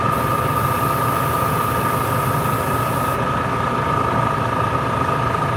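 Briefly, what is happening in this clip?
Steady hum of a homemade spray booth's exhaust fan, with one fixed whine.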